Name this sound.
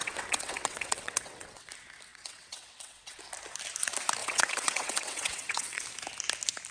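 audience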